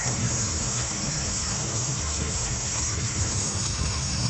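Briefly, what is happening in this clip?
Steady high-pitched insect chorus, over a low steady rumble.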